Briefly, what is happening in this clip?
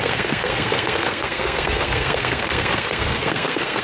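Light drizzle falling on leaves and bare ground: a steady hiss of rain with many separate drops heard.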